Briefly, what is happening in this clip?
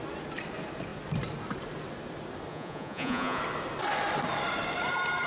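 Badminton rallies: repeated sharp cracks of rackets hitting the shuttlecock, with squeaks of players' shoes on the court floor between strokes.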